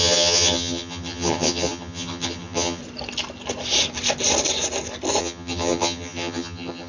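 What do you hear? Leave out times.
Close-miked eating sounds.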